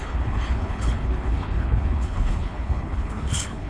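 Drink sucked up through a plastic straw from a shaker bottle: quiet sipping with a few short sucking noises, around a second in, past the middle and near the end.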